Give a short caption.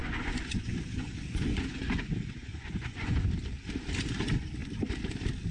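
Yeti SB150 full-suspension mountain bike descending a rough rocky trail: a steady rumble of wind on the camera microphone, with the constant rattle and clatter of tyres and frame over rock.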